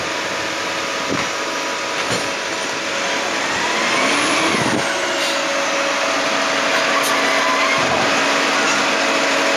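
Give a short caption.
CCC Labrie Automizer right-hand side-loader garbage truck running steadily and growing louder as it comes up to the curb, while its automated arm lifts and tips a cart.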